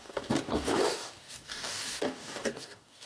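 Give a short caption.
A cardboard motherboard box being opened and handled by hand: irregular light taps, knocks and scrapes of cardboard, with brief rustles.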